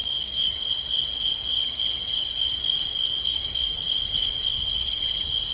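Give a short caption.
A steady, high-pitched chorus of night insects trilling without a break.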